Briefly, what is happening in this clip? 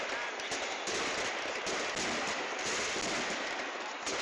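Aerial fireworks bursting and crackling in a dense, unbroken barrage, very loud.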